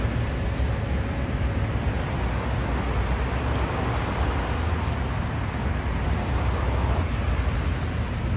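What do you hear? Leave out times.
Steady low rumble and hiss of outdoor background noise.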